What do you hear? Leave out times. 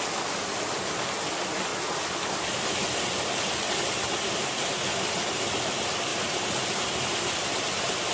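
Flour-battered squirrel pieces frying in hot oil in a small pan, a steady sizzling hiss over the rush of a waterfall.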